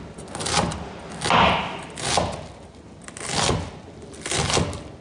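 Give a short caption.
Chef's knife finely dicing a white onion on a wooden chopping board.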